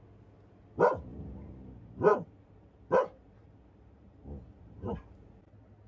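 Siberian husky giving single sharp barks about once a second, four loud ones followed by two softer ones near the end: alarm barking at a plastic bag blown into the yard.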